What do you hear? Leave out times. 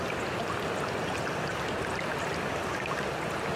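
Steady sound of running water, like a flowing stream: an even rushing noise with fine splashes that does not change.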